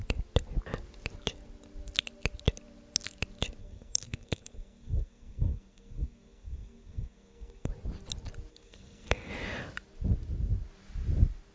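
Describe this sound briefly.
Close-microphone ASMR trigger sounds: a run of sharp mouth clicks and soft low thumps from hands near the microphone.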